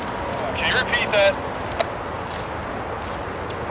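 Freight cars rolling across a steel girder bridge: a steady rolling noise with a few sharp clicks in the second half.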